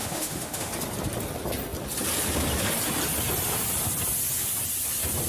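Rockslide: boulders tumbling down a slope, rumbling and clattering, turning about two seconds in into a loud, steady rushing hiss.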